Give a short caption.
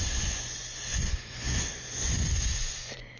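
A long, drawn-out 's' hiss made with the mouth right at the microphone.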